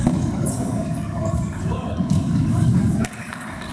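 Indoor futsal play in a sports hall: players running, with short shoe squeaks on the painted floor, a couple of sharp ball strikes and some shouting. The low rumble underneath drops away a little after three seconds in.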